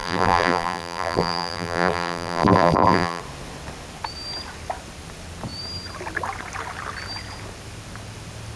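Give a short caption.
Oars working an inflatable rowing boat: irregular swishes of the blades in the water and knocks against the boat.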